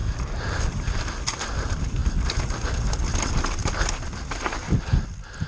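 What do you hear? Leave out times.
Giant Reign mountain bike descending a wet dirt trail at speed, heard from a bike- or helmet-mounted action camera: constant wind rush and tyre rumble with a busy rattle and knocking from the bike over bumps.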